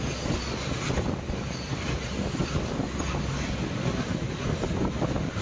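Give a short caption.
Train noise at speed as another train's coaches pass close alongside.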